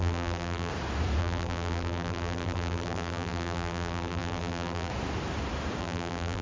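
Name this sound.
river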